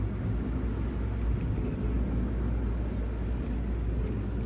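Steady low rumble of engine and tyre noise heard from inside a vehicle cruising at highway speed.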